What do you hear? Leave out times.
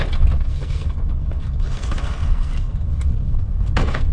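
Shrink-wrapped cases of plastic drink bottles being pulled from a delivery truck's shelves and set down, about four separate knocks and rustles of bottles and packaging, over a steady rumble of wind on the microphone.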